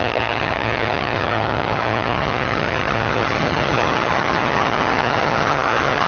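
Jet aircraft engines running at a distance, a steady rush over a low hum that slowly grows louder.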